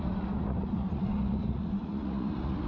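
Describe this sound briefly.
Electric go-kart running on the track.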